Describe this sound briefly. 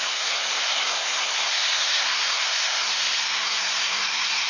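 Light pro stock pulling tractor's turbocharged diesel engine running flat out under load during a pull, loud and steady with a high whine over it and a wavering engine note.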